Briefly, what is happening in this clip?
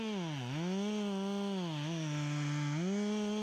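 Two-stroke chainsaw cutting pine, running at a steady pitch through a long cut.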